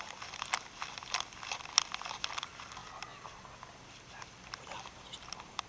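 Irregular, rapid clicks and rustles from a GoPro Hero3+ and its harness riding on a moving chihuahua's back, jostled with each step on the grass.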